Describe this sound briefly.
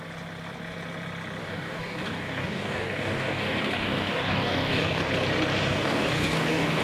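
Mahindra 1626 compact tractor's three-cylinder diesel engine running.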